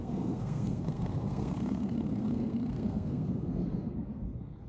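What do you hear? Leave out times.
Wind rushing over the jumper's camera microphone during the descent under an opened BASE parachute.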